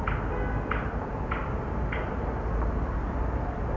Tvrđava Svetog Ivana, Put do Svetog Ivana, Montenegro - Murmur of Kotor
Murmur of the city, recorded from high point. Banging noise from industrial areas.
Rumeur de la ville, capturé d’un point haut. Bruit d’impacts venant d’un chantier.
29 March 2017, ~18:00